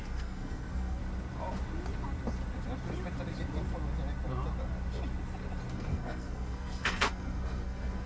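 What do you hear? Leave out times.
Cabin noise inside a Bombardier CRJ1000 taxiing.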